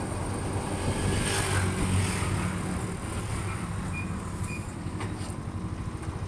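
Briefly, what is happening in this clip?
Small engine of a motorcycle rickshaw running while riding along a street.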